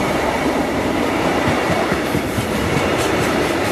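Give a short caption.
Container wagons of a long intermodal freight train rolling past close by: a steady rumble of steel wheels on the rails, with scattered sharp clicks as the wheels cross rail joints.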